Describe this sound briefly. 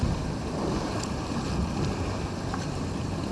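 River water rushing and splashing around a kayak among rocks, a steady wash, with a few short knocks and splashes scattered through it.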